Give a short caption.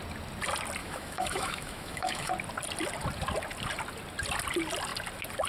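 Shallow water trickling and lapping among rocks, made of many small, irregular splashes and drips.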